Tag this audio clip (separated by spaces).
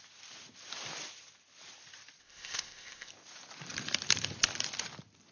foliage grass herb leaf leaves rustle rustling tree